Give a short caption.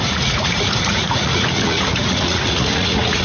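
Steady trickling and splashing of water as a small homemade remote-control boat is driven across a swimming pool.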